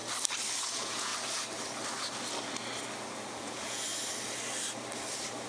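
The 14-karat gold nib of a Mabie Todd Swan 3220 fountain pen swishes across Rhodia paper in a series of pen strokes. A sharp click comes about half a second in, over a faint steady hum.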